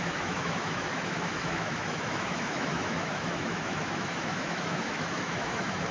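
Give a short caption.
Water rushing down an open concrete inlet channel and pouring into the beds of a rapid sand filter, a steady splashing rush as the filter is fed with water for filtration.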